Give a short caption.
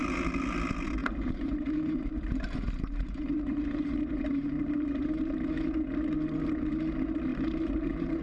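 Mountain bike tyre rolling on pavement heard from a fork-mounted camera: a steady drone over a low rumble.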